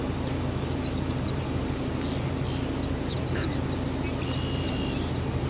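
Birds chirping in many short high notes, with two longer, multi-toned calls in the second half, over a steady low hum.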